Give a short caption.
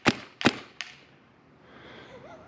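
ICD Promaster paintball marker fed by a Dye Rotor loader, firing long, rapid strings of shots at about 270 fps. Short pauses and a few single shots fall between the strings.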